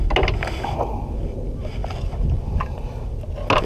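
Scattered clicks and knocks of fishing gear being handled in a small fiberglass boat, the loudest just before the end, over a steady low rumble.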